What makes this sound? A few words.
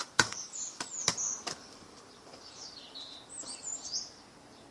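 football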